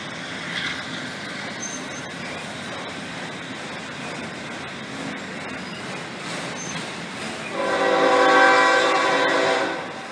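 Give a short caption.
Freight train of autorack cars rolling past, a steady rumble with wheel and rail noise that slowly fades.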